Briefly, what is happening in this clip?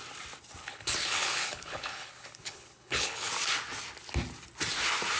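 Hands kneading crumbly cookie dough in a bowl.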